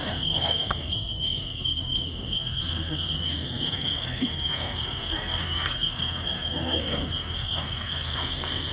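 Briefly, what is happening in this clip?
Cicada singing: a high, shrill buzz that holds steady.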